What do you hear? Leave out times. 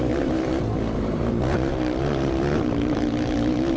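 Motocross bike engine running hard under the onboard camera, its pitch rising and falling as the rider accelerates, shifts and backs off along the track.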